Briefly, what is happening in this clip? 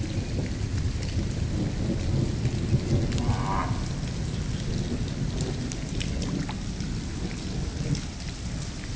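Moderate rain falling on the ground and roofs: a steady patter with scattered drop ticks over a low rumble that swells and fades.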